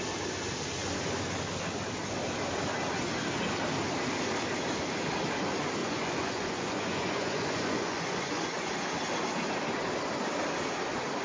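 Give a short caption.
Norfolk Southern freight train's locomotive horn sounding four blasts.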